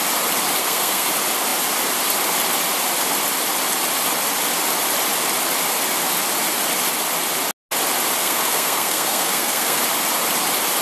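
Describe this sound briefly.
Chitrakote Falls in flood, muddy water plunging over a wide rock ledge: a steady, dense rush of falling water.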